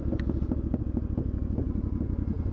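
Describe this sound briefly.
Motorcycle engine running on the move, its low, steady engine note broken by many irregular short ticks and knocks.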